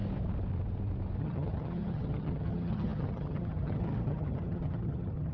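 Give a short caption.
Nissan enduro race car's engine heard from inside the stripped cabin under hard throttle.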